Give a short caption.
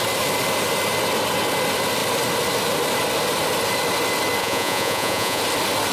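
Case IH Axial-Flow 7010 combine running steadily close by while harvesting corn, a loud even mechanical roar with a constant high whine.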